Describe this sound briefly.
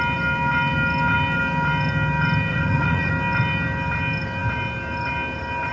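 A freight train of autorack cars creeping past, with a low rumble and a few clunks.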